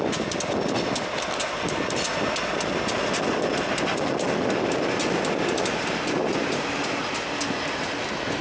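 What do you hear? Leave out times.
Freight train passing close by behind its diesel locomotives, steel wheels clicking sharply and irregularly over the rail joints. The rumble of the locomotives and cars grows louder as the train draws level.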